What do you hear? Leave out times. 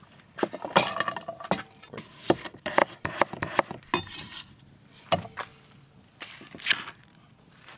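A cleaver chopping carrots and potatoes on a wooden cutting board: irregular sharp knocks of the blade against the board, with a few clinks.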